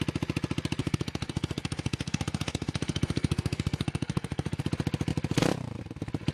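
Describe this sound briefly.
Kawasaki KLX140 dirt bikes' single-cylinder four-stroke engines heard in a run of separate clips.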